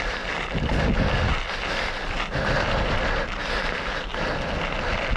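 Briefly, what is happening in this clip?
Bicycle ridden along a narrow gravel path: tyres crunching and the bike rattling with short knocks over the bumps, with wind gusting on the microphone.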